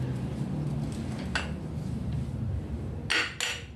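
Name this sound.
hammering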